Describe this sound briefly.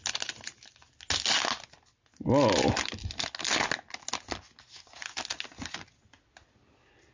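Foil trading-card pack wrapper torn open and crinkled in several short bursts.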